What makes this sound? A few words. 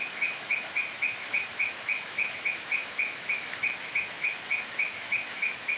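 frog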